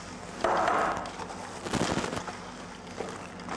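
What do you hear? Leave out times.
Broken Marie biscuits tipped into a pot and stirred into thick melted chocolate with a wooden spoon: irregular scrapes and knocks of the spoon and biscuits against the pot.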